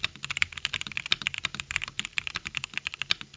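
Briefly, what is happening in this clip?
Continuous fast typing on a KBDFans Tiger80 Lite mechanical keyboard with stock Gateron Irene switches, a polycarbonate plate, no foam and Domikey ABS keycaps: a steady stream of keystroke clicks with no pauses.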